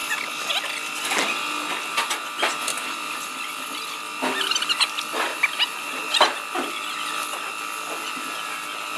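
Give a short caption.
Steady high-pitched whine of a running machine.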